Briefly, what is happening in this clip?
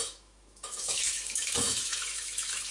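Sauerbraten braising sauce with chunks of vegetables being poured from a pot through a metal mesh sieve into another pot.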